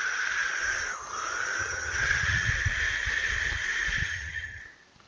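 Wind noise on a recording's microphone: gusty low rumbling under a steady high-pitched hiss, fading out near the end.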